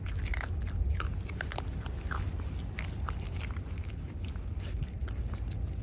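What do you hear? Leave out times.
Raccoon dogs crunching dry kibble pellets off pavement.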